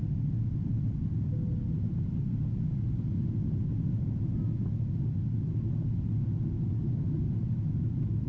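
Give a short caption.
Steady low rumble inside the cabin of a Boeing 777-300ER, from its GE90-115B engines and the airflow around the fuselage, at an even level throughout.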